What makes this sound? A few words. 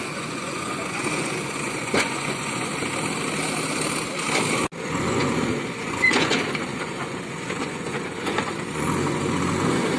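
backhoe loader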